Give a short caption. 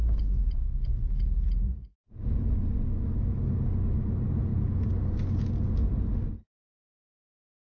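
Road and engine noise heard inside a moving car's cabin: a steady low rumble.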